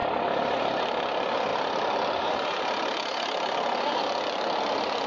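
Rescue helicopter in flight: its turbine and rotor make a steady, even rush.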